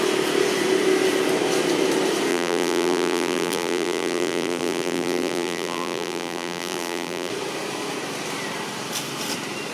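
Steady motor hum, loudest in the first few seconds and slowly fading, with a few light clicks near the end.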